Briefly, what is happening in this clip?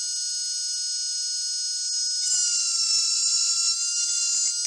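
Rotary engraving tool on a flexible shaft running at high speed while its bit engraves a perspex disc: a steady high-pitched whine whose pitch dips slightly now and then, with a scratchy grinding noise that comes and goes as the bit touches and lifts off the plastic.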